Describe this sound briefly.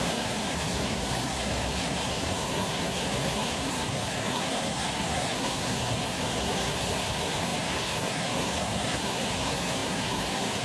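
Fast river water rushing steadily through the Eisbach standing wave, a loud, unbroken rush of whitewater.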